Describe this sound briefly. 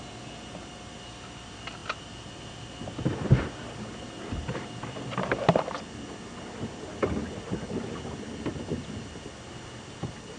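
Plastic paddle boat moving on a pond.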